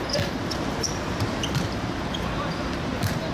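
Football being kicked and bouncing on a hard pitch surface: several sharp thuds spread over a few seconds, above a steady background hiss.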